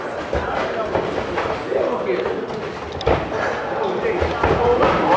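Unclear voices calling out in a large room, broken by several sharp thuds from grappling, the loudest nearly three and a half seconds in.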